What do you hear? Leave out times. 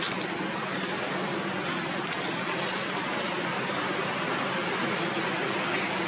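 Steady outdoor background noise with a continuous high-pitched whine and a few faint, scattered clicks.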